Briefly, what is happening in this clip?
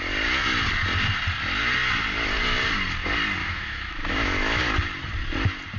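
Dirt bike engine revving up and down over and over as it is ridden hard over rough ground, with frequent sharp knocks and clatter from the bike jolting over rocks and roots. There is a heavy low rumble of buffeting on the onboard camera's microphone.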